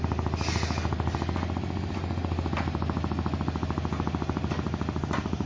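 Motor of a wooden river cargo boat chugging steadily under way, with a fast, even beat over a low hum. A brief hiss comes a little under half a second in.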